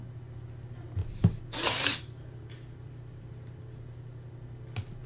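Micro servo motor whirring for about half a second as it drives a slide-bolt door lock through a paper-clip linkage, set off by clicks of TV remote buttons. A steady low hum runs underneath.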